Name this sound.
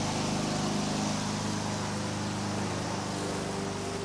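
lawn mower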